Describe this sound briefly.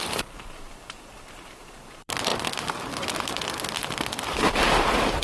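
Campfire of birch bark and dry twigs catching and burning, with a dense crackle of small pops.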